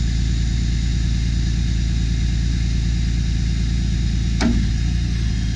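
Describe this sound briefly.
The 2013 Ram 5500's 6.7-litre Cummins turbo-diesel straight-six runs steadily, driving the Altec boom's hydraulics while the bucket is raised and swung.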